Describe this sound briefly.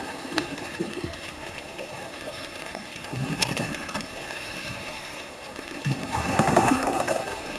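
Scuba regulator breathing underwater.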